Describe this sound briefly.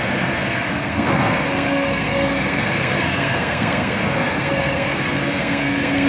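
Steady diesel engine noise from a tracked excavator working at a dump truck, mixed with passing road traffic.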